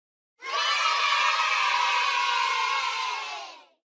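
A group of children cheering together: one sustained cheer that starts about half a second in and fades out just before the end.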